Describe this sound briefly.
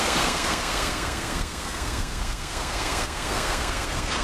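Ocean surf breaking on a beach.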